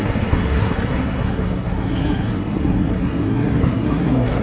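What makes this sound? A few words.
vehicle engine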